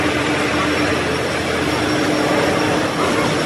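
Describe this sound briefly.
Steady hum and noise of machine tools running in a machine shop.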